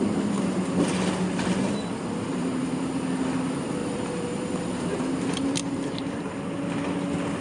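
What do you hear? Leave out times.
Interior running noise of an Isuzu Erga Mio city bus under way: the diesel engine and drivetrain hum, with a whine that shifts in pitch as the bus changes speed.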